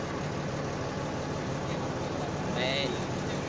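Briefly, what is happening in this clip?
Engine of a truck-mounted crane running steadily while it hoists a steel tower section.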